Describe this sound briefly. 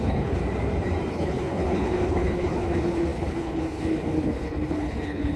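Seibu 101 series electric train rolling slowly past at close range, wheels rumbling on the rails.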